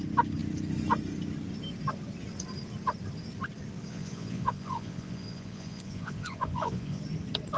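Grey francolin giving soft, short clucking notes, about a dozen scattered irregularly and coming more often in the second half, barely above a faint low background hum.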